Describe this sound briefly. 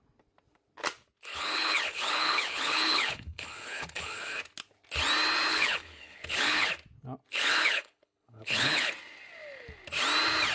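Milwaukee M18 cordless impact wrench running free in a series of short trigger bursts, the motor spinning up and winding down each time. This is a test run of its battery connection, where its battery contacts are known to wear, and the tool runs each time the trigger is pulled.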